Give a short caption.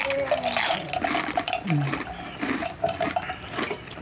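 Close-miked wet eating sounds of two people sucking and chewing sauce-coated adobo chicken feet: lip smacks, slurps and many sharp mouth clicks.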